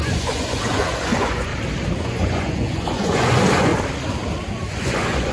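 Sea waves washing in, with wind buffeting the microphone; one wave surges loudest about three and a half seconds in.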